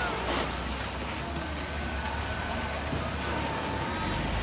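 Diesel engines of wheel loaders running at work, a steady low rumble, with faint scattered clatter and squeaks above it.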